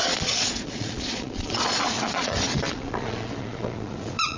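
Samoyed puppy moving about and panting on a hardwood floor, with scuffling noise at the start and one brief high squeak about four and a half seconds in.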